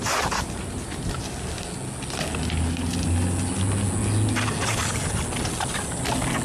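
BMX bike riding on concrete: tyres rolling with a low rumble and scattered sharp clicks and knocks from the bike.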